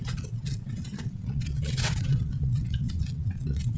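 Inside a moving car: a low steady drone of engine and tyres, with light irregular clicks and rattles over it.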